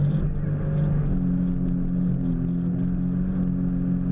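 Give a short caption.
Jet ski engine running hard at speed.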